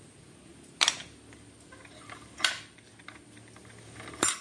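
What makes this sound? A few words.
metal hinge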